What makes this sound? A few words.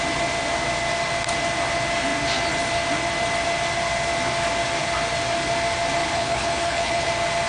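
machine hum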